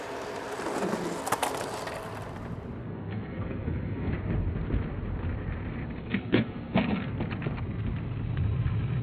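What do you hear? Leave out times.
G-scale model freight train running on outdoor track.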